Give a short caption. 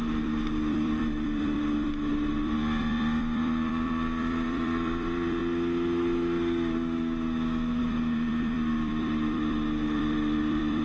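Sport motorcycle's engine running hard on track, heard from a handlebar-mounted camera, its pitch rising and falling with the throttle through the corners.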